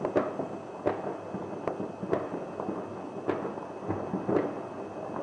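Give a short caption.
New Year's Eve fireworks and firecrackers going off all around.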